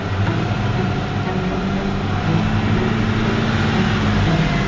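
Jeep engine running at low revs while crawling a steep slickrock climb, its note rising slightly and easing off again midway.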